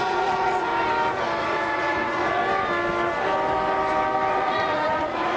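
Marching band playing, its horns holding loud sustained chords that move to a new chord every half second to a second.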